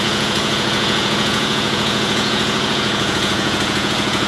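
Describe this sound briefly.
A small engine idling steadily, its pitch shifting slightly now and then.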